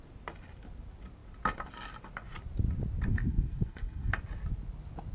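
Scattered light clicks and clinks of loose steel nails and a claw hammer being handled while a pine board is shifted on concrete, about eight in all, with a small cluster around two seconds in, over a low rumble.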